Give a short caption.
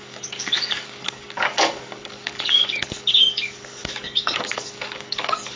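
Small birds chirping, with a few sharp clicks and knocks.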